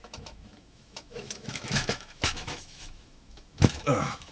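Hands handling and fitting plastic parts of a 3D-printed ring light clamp, with scattered rustles and small knocks and two sharp clicks, one about halfway through and one near the end.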